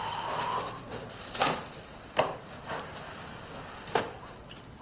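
A wooden creak that slides in pitch, then three sharp knocks on wood at uneven intervals, from the wooden floor and furniture of a small room.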